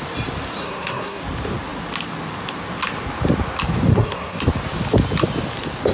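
Handling sounds from working a small hot glue gun: scattered light clicks and taps, with a few soft low bumps in the second half.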